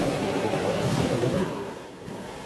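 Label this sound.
sea waves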